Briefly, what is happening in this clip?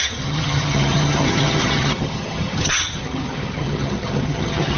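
Tri-ang RT.267 fog signal firing toy caps as a model train passes.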